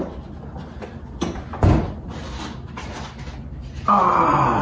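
Refrigerator door opened and shut, with a sharp loud thump about two seconds in and smaller clicks and knocks around it.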